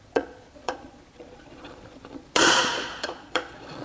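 Light clicks and taps of a dash display's housing being shifted against a dash panel, with two short scratchy scrapes, one about two and a half seconds in and one near the end, as a mounting-hole spot is marked.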